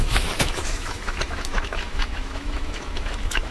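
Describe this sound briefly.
Close-miked wet chewing and lip smacking of soft, sticky braised pork intestines, a dense run of small clicks.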